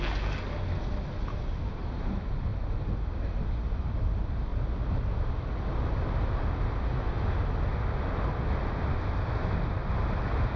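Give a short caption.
Steady, deep wind and road noise from a car driving along a paved road, with no distinct engine note.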